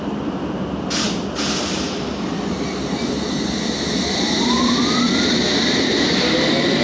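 London Underground S Stock train pulling away from the platform. Two short hisses come about one and a half seconds in. From about halfway the electric traction drive's whine rises steadily in pitch as the train accelerates, growing louder.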